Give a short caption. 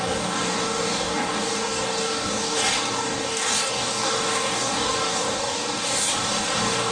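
A vacuum cleaner runs in the background with a steady motor hum while a fixed-blade knife slices through sheets of paper in short, rasping cuts, the factory edge not cutting cleanly.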